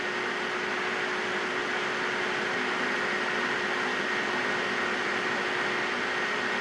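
Fans of a 12 V Peltier cooling unit running steadily after the thermostat has switched it on at its cut-on temperature: an even whir with a faint low hum and a thin high tone.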